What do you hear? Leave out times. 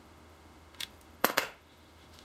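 Small 3D-printed plastic safe parts and a metal precision screwdriver being handled: scattered sharp clicks.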